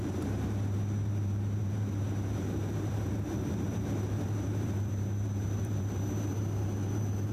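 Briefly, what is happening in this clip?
Cabin noise of a DHC8-400 (Dash 8 Q400) turboprop on final approach: the propellers' steady deep drone, with a thin high whine and a rush of airflow beneath it.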